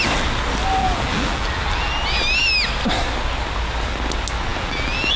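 A bird calling outdoors: short whistled notes that rise and fall, a pair near the start, a cluster about two and a half seconds in and another near the end, over a steady low rumble.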